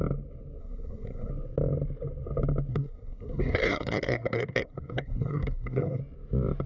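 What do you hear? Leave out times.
Wind rushing over the camera microphone in paraglider flight: a steady low rumble.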